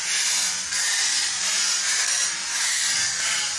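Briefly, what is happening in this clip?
3x3 speed cube being turned, its plastic layers sliding and scraping, heard slowed down to a tenth of real speed.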